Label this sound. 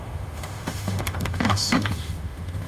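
printer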